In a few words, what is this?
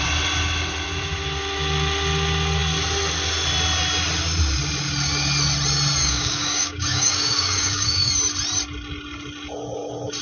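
RC excavator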